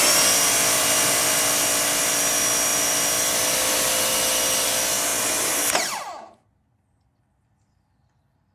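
Active electric pressure washer's motor and pump starting abruptly, running with a steady whine for about six seconds, then winding down to a stop. The machine has a surging fault that the owner traces to a leak inside the pump.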